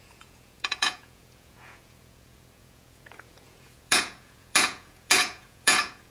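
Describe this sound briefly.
A hand hammer striking the top arm of a pivoted fullering jig set in an anvil's hardy hole, fullering a groove into a red-hot steel pipe.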